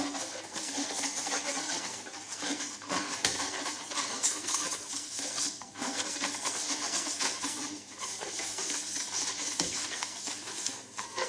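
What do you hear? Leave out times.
Kitchen tap running into a stainless-steel sink while a clear plastic protein-skimmer tube is rinsed under the stream and scrubbed with a scouring pad, water splashing through the tube.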